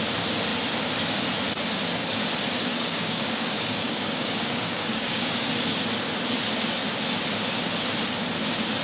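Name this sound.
spray gun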